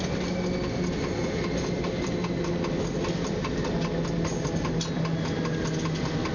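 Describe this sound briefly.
Diesel engine of a BB 67400-class diesel-electric locomotive heard from inside the cab, running steadily with its pitch stepping down as the train slows into the station. A faint whine falls slowly underneath, with scattered light clicks of wheels over rail joints and points.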